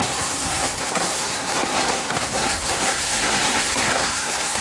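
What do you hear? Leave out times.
Snowboard sliding and scraping over hard-packed, icy snow, with wind rushing over the microphone.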